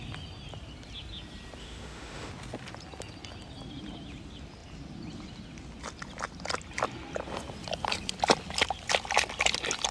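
Fingers digging and scraping in wet mud and gravel: after a quiet stretch, a quick run of wet squelches and gritty crackles starts about five and a half seconds in and stops shortly before the end.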